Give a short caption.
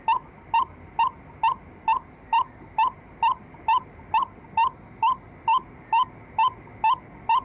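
White-breasted waterhen calling.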